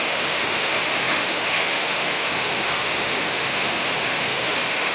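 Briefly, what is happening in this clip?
Steady rain falling on a wet concrete lane and the surrounding buildings, an even, unbroken hiss.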